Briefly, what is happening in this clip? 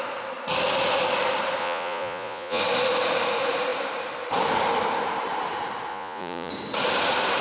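A pala goma argentina rally.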